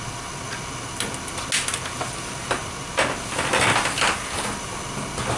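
A hardcover book being handled: a few light clicks and taps, then about a second and a half of rustling as a hand rubs and slides over the cover and pages.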